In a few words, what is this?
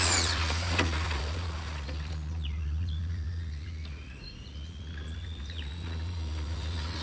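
car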